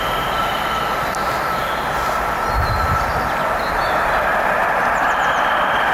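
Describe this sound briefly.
Container freight train's wagons rolling past on the rails.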